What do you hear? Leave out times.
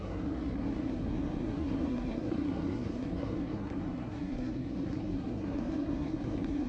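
Adventure motorcycle engine running under way.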